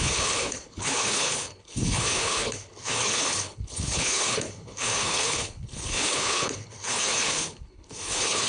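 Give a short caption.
Carriage of a hand-operated flatbed knitting machine being pushed back and forth across the needle bed, knitting plain rows.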